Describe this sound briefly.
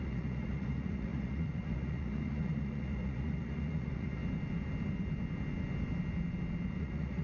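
Running noise of an E2 series Shinkansen heard from inside car E226-1205: a loud, steady deep rumble of the train on the rails.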